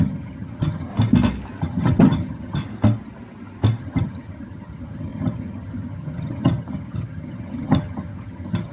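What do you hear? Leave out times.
Homemade magnet-and-spring rocking mechanism with a roller-chain drive running.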